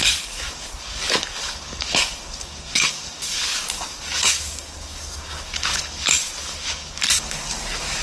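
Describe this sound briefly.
Axe chopping wood.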